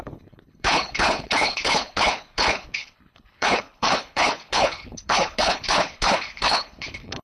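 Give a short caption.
Handgun fire in rapid strings.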